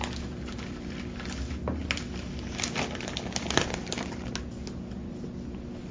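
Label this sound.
plastic bag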